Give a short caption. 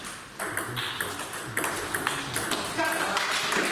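Table tennis balls clicking off bats and the table in a rally, with further ball clicks from neighbouring tables.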